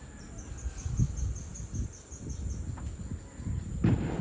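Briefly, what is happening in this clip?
Distant fireworks going off: low rumbling booms throughout.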